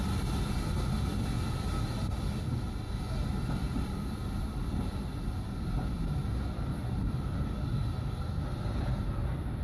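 A train running along the line with a steady rumble, faint steady tones riding above it.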